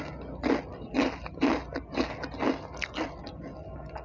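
Close-up chewing of a crunchy snack mouthful, about two crisp crunches a second, growing fainter over the last second.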